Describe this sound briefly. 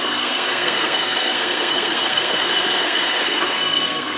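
Moulinex electric blender running steadily as it purées chopped vegetables.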